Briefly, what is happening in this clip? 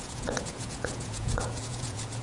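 Close-up ASMR hand sounds: fingers tapping and rubbing near the microphone, giving scattered sharp clicks over a low steady hum.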